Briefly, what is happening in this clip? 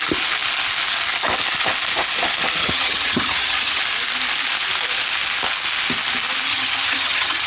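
Yakisoba noodles, cabbage and pork sizzling steadily in a hot frying pan as they are stir-fried.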